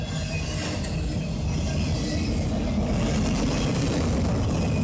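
Freight train of autorack cars rolling past at close range: a steady, loud rumble of steel wheels on the rails, with faint high wheel squeals now and then.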